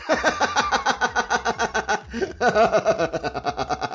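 A man laughing hard: a rapid, unbroken run of ha-ha-ha. It comes in two long stretches, with a short catch of breath just after two seconds in.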